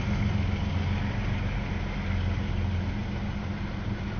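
Double-stack container freight train rolling past: a steady low rumble, easing off slightly.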